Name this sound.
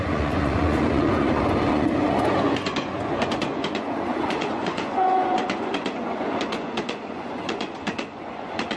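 train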